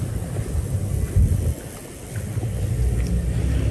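Wind buffeting the phone's microphone outdoors: an uneven low rumble that gusts up and dies back, with one sharp gust about one and a half seconds in.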